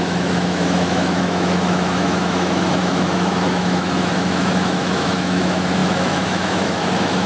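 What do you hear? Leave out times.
Cessna 172SP's four-cylinder Lycoming IO-360 engine and propeller droning steadily in cruise, heard from inside the cabin.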